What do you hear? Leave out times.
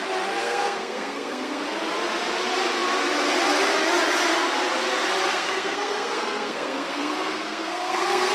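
Dirt-track race car engines. First come the deeper engines of two full-bodied stock cars running down the straight.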